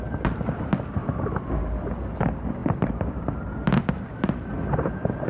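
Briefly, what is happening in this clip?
Aerial fireworks shells bursting in an irregular series of bangs and pops.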